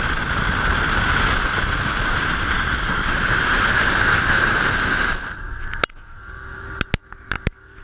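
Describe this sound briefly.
Bass boat running at speed across a lake: a steady rush of wind and water over a side-mounted camera, with the Mercury outboard's drone underneath.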